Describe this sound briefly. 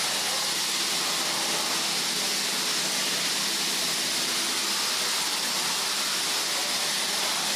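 Handheld gas torch burning with a steady hiss as its blue flame is swept over car paint, laying down a thin silica coating.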